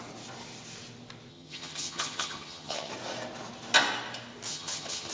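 Hand trigger spray bottle squirting wax and grease remover onto bare sheet metal: a series of short hissing spritzes starting about one and a half seconds in, one louder spritz midway and several in quick succession near the end, between rubs of a rag over the panel. A low steady hum runs underneath.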